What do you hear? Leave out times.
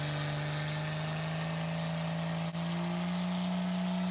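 1997 Jeep Cherokee's straight-piped 4.0-litre straight-six held at high revs in a one-wheel burnout, the spinning rear tyre squealing on the pavement.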